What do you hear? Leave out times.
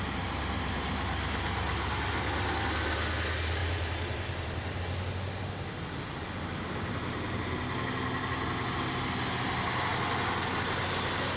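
A column of military trucks and light utility vehicles driving past one after another on wet pavement. Engines run low and steady, and tyre noise swells as each vehicle goes by.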